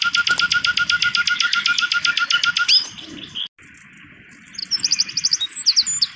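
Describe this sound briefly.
Songbirds singing in rapid, high trilled phrases.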